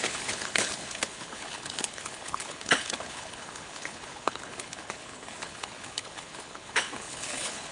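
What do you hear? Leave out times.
Footsteps and brushing through dry leaf litter and twigs on the forest floor, scattered crackles and snaps.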